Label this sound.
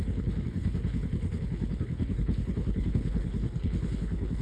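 vehicle engine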